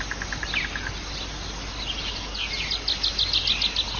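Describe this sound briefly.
Rainforest ambience.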